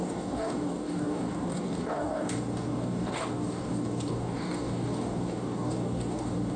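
Spoon stirring thick shrimp creole sauce in a skillet: soft wet squishes and a few light clicks of the spoon against the pan, over a steady low hum.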